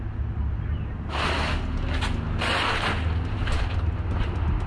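Rustling and handling noise from body-worn gear as the wearer shifts position: a few short rustles starting about one and a half seconds in, then scattered light clicks. Underneath is a steady low rumble of wind on the microphone.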